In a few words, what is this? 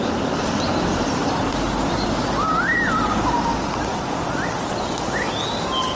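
bird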